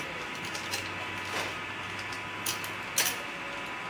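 Saw chain being handled on a chainsaw guide bar during a chain change: the loose steel links give a few scattered sharp clicks and clinks against the bar, over a faint steady hum.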